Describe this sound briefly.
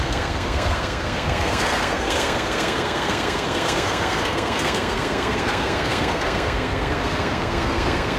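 Freight train cars rolling steadily past: a continuous rumble of steel wheels on rail, with irregular clicks and clanks as the wheels cross rail joints.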